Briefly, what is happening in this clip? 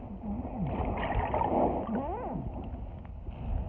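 Moving water heard through a submerged phone microphone: a steady, muffled rumble with gurgles.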